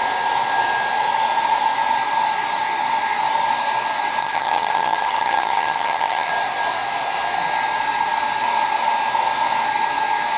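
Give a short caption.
Handheld hair dryer running steadily, with a thin steady whine over the rush of air.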